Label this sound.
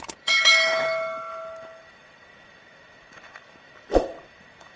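metal clang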